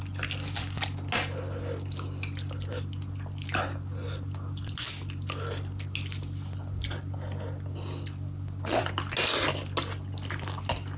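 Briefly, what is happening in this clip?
Close-miked eating sounds: wet lip smacks, finger sucking and chewing as saucy curried fish and rice are eaten by hand, in many short, sharp clicks. A steady low hum runs underneath.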